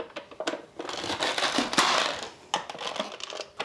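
Push-down vegetable chopper dicing a red bell pepper: the plastic lid presses the pepper through the grid blades with crunching and sharp plastic clicks and clacks. The loudest crunch comes between about one and two and a half seconds in.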